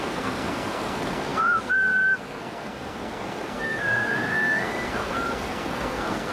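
A person whistling a few long, clear notes that step and slide in pitch, over a steady rushing background noise.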